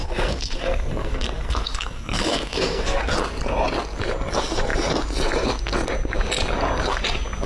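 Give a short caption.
Close-up sound of a person biting into and chewing crisp-crusted fried cakes: repeated crunchy, crackling bites and chewing.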